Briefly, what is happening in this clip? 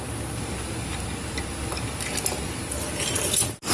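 Light clicks and clinks of small metal hand tools.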